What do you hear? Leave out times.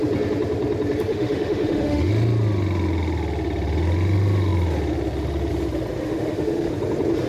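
Motorcycle engine running at low speed inside a parking garage, with a few brief throttle rises and falls over its steady note.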